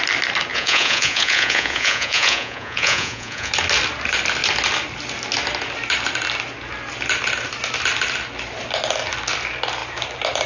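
Small plastic balls rolling and clattering through a plastic marble run: a fast, uneven stream of clicks and rattles as they swirl around a funnel bowl, drop through the tubes and run along the curved track, busiest in the first half.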